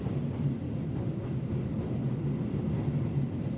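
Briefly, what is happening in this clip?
A locomotive-hauled passenger train's stainless-steel coaches rolling past close by.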